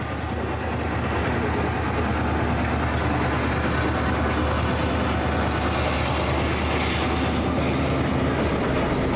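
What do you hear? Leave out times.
Diesel freight train passing close by: the locomotives' engines drone low and steady under the loud rolling noise of the wagons, with a thin, steady high wheel squeal.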